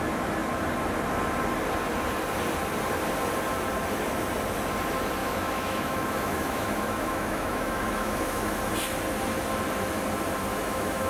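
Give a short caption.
Class 197 diesel multiple unit running slowly past at close range.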